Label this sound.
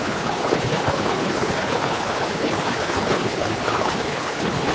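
falling water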